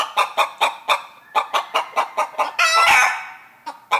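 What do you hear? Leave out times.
Chicken cackling.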